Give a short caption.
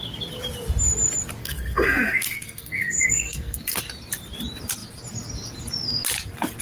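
Small birds chirping and calling, with sharp clicks now and then from hand pruning shears snipping hydrangea stems.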